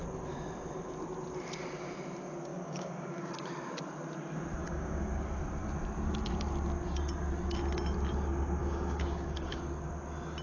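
Low rumble of wind buffeting the camera microphone, growing stronger about halfway through, with light metallic clinks of climbing gear as a camming device is placed in the crack.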